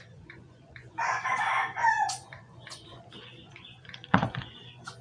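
A rooster crows once, about a second in, the call ending on a falling note. Near the end comes a single knock, a plastic cup set down on a wooden table.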